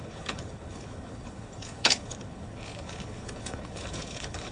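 Metal clicks and clanks of an ambulance stretcher being handled and pulled out, with a sharp double click about two seconds in, over a steady low rumble.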